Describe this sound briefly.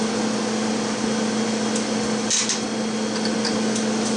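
Steady machine hum from the wafer bonder and its surrounding equipment, with a few sharp metallic clicks and knocks as the metal bond chuck is handled and set into the bond chamber.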